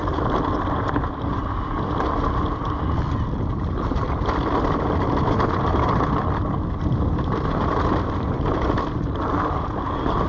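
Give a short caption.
Orbea Wild FS electric mountain bike riding along a leaf-covered dirt trail: tyres rolling over dirt and dry leaves with a steady hum over a low rumble, and wind on the microphone.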